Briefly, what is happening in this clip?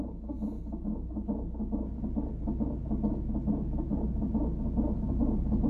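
Instrumental outro of an R&B track: a low sustained drone with a rapid fluttering pulse over it, slowly swelling in loudness.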